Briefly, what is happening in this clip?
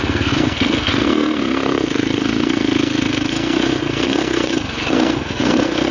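Husqvarna FX350 dirt bike's single-cylinder four-stroke engine running at a changing throttle, rising and falling, with repeated knocks and clatter of rocks under the tyres and through the suspension.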